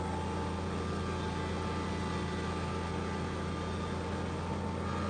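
Kubota compact tractor's diesel engine running steadily with its PTO-driven front snowblower engaged, a constant low drone heard from inside the closed cab.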